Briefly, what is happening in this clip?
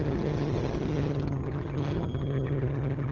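Norton 750 Commando parallel-twin race engine at full racing revs, heard from on board with wind rushing past, its pitch rising and falling repeatedly as it accelerates and backs off through the corners.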